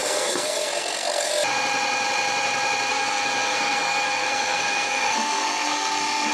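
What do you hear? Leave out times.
Mini mill running an end mill along the edge of a steel bar to square it up.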